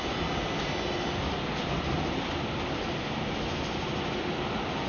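Steady rumble of a subway train in motion, heard from inside the passenger car.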